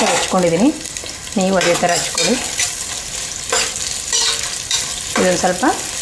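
Sliced onions frying in hot oil in an aluminium pressure cooker, sizzling, while a spatula stirs them with repeated scrapes and knocks against the metal pot.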